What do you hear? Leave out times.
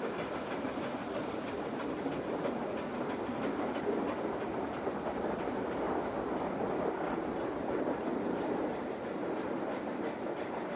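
Nilgiri Mountain Railway coaches rolling along the track: the steady running noise of wheels on rails, heard from an open coach doorway.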